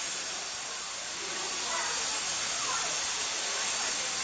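Steady hiss of steam escaping from a standing Bulleid West Country class steam locomotive, 34028 Eddystone, a 4-6-2 Pacific.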